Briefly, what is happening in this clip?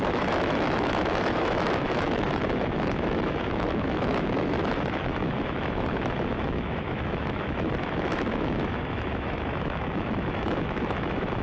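Robin HR200 light aircraft in flight.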